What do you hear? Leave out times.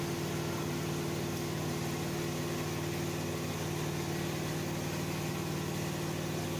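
Steady hum of an electric water-pump motor, with a few steady tones.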